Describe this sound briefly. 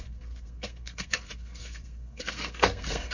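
Scattered light clicks and scrapes of small hard plastic and metal parts and hand tools being handled while RC truck suspension parts are fitted to the chassis.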